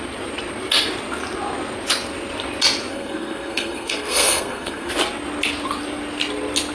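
Eating by hand: soft wet squishing of rice and fish-head curry being mixed with the fingers and chewed, with sharp smacking clicks, the two loudest about a second and two and a half seconds in.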